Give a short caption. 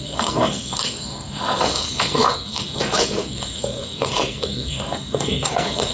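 Close-up eating sounds: wet mouth smacks and chewing of fish curry and rice.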